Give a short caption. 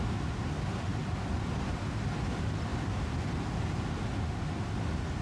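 Steady, loud rushing noise that stays even throughout, with no distinct events.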